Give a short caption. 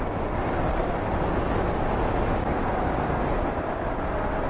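Hero Xpulse 200 4V motorcycle riding at steady highway speed: a constant rush of wind over the camera microphone, mixed with engine and road noise.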